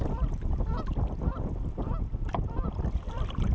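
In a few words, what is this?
goose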